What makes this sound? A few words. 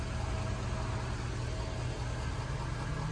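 truck engine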